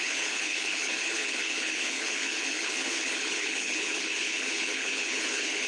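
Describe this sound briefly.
Angle grinder driving a homemade grain crusher, running steadily with a high whine as grain feeds down from the bottle hopper until the hopper runs empty.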